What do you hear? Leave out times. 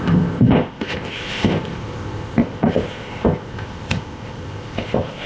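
Books being slid into a row on a bookshelf: a string of light knocks as they tap against each other and the shelf, with rubbing and scraping in between.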